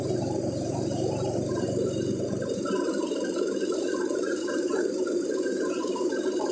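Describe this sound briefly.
KD 500 WG mini rice milling machine running.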